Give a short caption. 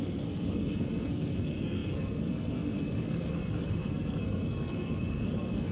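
Airbus A320-214's CFM56 jet engines heard from inside the cabin, spooling up to takeoff thrust.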